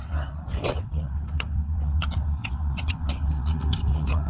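Eating sounds: scattered wet clicks and smacks of chewing a meal of fish fry, curry and rice, over a steady low hum.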